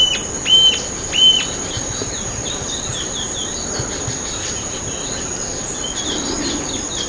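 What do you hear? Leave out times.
Rufous-tailed jacamar singing.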